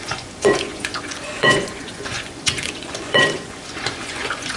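Silicone spatula stirring egg-coated pasta in a glass mixing bowl: soft wet squishing, with three louder knocks against the bowl, each leaving a short glassy ring.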